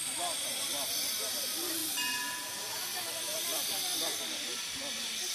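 Background voices of several people talking over a steady hiss. A short, high tone sounds once about one and a half seconds in.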